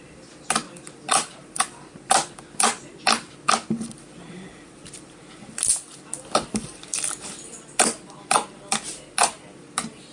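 Clicky slime being squeezed and pressed with the fingers, giving a string of sharp clicks and pops, roughly two a second, with a short pause around the middle.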